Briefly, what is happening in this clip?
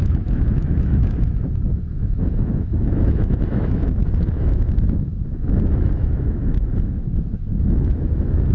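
Gerstlauer bobsled coaster train climbing the lift hill with a steady low rumble and a faint whine.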